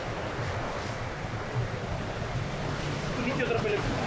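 Sea surf washing on the rocks at the foot of the cliff, a steady rushing noise, with wind on the microphone. A person's voice comes in near the end.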